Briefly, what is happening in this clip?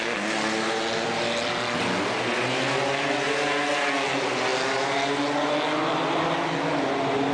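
Racing car engines running hard at full revs, the pitch falling and rising over and over as the cars brake, change gear and accelerate around the circuit.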